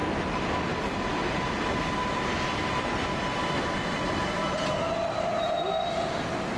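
Vintage New York subway cars at the platform, giving a steady rumble and hum with a thin high squealing tone, which grows brighter about four and a half to five and a half seconds in.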